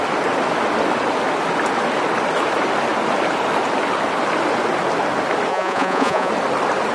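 Shallow rocky stream running, a steady rush of water.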